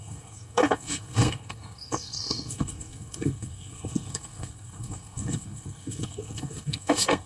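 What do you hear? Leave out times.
Steel parts of a home-made engraver's vise clinking and knocking as they are handled and a jaw screw is turned with a small metal tool. Several sharp metal clicks.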